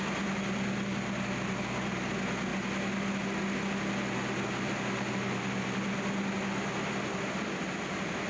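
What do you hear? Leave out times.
Diesel generator sets of a passenger train's power car (generator car) running steadily, giving a loud even drone with a steady low hum.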